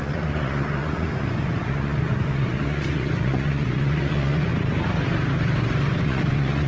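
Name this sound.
engine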